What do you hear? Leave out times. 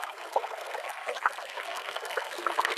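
Saltwater aquarium water circulating: a steady trickling, bubbling hiss with many small crackles.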